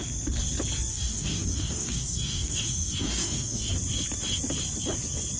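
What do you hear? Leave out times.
Worn rear wheel bearing hub from a 2007 Honda CR-V turned by hand, giving faint, irregular grinding clicks: the sign of the failed bearing behind the wind-up noise. A steady high-pitched drone sits under it throughout.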